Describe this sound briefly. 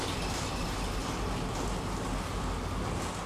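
Interior running noise of a tram in motion: a steady low rumble of wheels on rails and drive.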